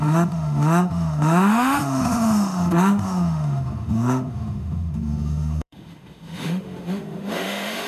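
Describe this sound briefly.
Datsun 280Z engine free-revved over and over through a side-exit exhaust.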